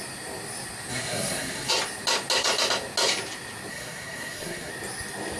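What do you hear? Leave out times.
Steady noise from a propane burner heating a cast-iron skillet of molten lead.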